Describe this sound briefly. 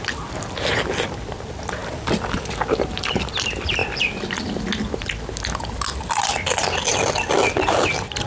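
Close-miked eating sounds: chewing and wet mouth clicks of rice and dal eaten by hand, with the squish of fingers mixing rice. Short clicks run throughout.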